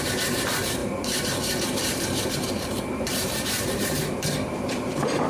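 Hand wire brush scrubbing back and forth over a freshly forged twisted steel bar held in a vise, cleaning it up: a steady harsh scratching in long stretches with brief pauses, ending in a sudden cut near the end.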